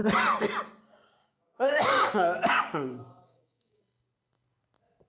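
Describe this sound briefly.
A man coughing and clearing his throat, about four loud harsh bouts in quick succession.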